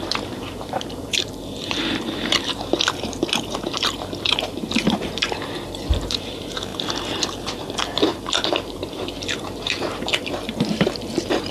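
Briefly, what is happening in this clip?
Close-miked eating sounds: chewing and biting of a rice, dal and fried pakora meal eaten by hand, with irregular crunches and small clicks.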